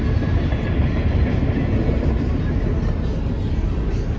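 Freight train of open-top coal hopper cars rolling past a grade crossing: a steady noise of wheels on the rails, heaviest in the low end.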